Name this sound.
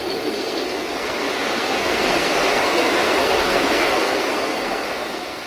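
river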